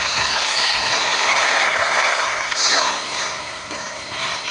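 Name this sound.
sizzling water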